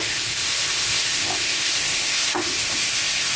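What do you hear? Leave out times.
Marinated beef pieces sizzling steadily in a non-stick frying pan, while a wooden spatula stirs them, with several sharp clacks against the pan scattered through.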